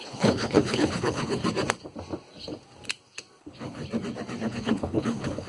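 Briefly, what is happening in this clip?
Saw blade of a pocket multitool cutting through a thin wooden branch.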